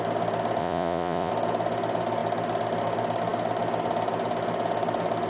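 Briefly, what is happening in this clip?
Home-movie film projector running steadily, a mechanical whirr and clatter from its motor and film advance.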